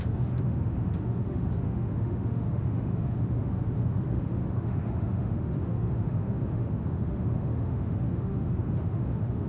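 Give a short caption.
Steady airliner cabin noise at cruise altitude: an even, low rumble of engines and airflow heard inside the passenger cabin, with a few faint clicks.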